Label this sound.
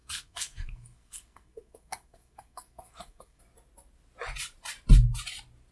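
paintbrush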